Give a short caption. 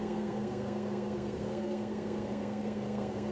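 Yamaha YZR-M1 MotoGP bike's crossplane inline-four engine idling steadily in the pit garage.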